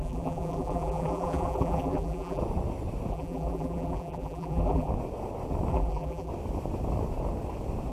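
Wind buffeting a small action camera's microphone during a snowboard run, mixed with the board scraping over hard-packed snow; a low rushing noise that swells and eases every second or two.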